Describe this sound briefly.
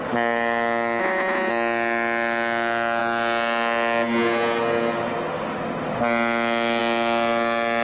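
Great Lakes bulk freighters' ship horns sounding a series of long, steady blasts with short breaks between them.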